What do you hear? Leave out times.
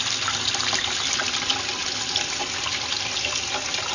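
Brass float-operated ball valve refilling an Armitage Shanks Magnia low-level toilet cistern: a steady hiss of water jetting from the valve's spout and splashing into the rising water in the tank.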